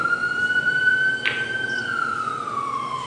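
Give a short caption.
An emergency vehicle siren wailing in the background, its pitch slowly rising, falling and rising again.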